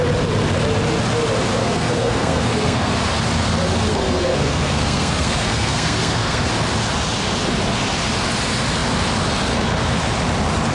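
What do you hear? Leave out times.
Road traffic passing on wet pavement.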